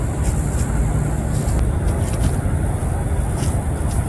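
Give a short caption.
Steady, low rumbling outdoor noise, with a few faint, short clicks on top.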